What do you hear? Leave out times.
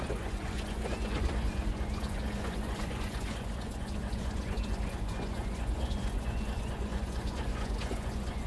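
Boat engine idling with a steady low hum, under water trickling and splashing.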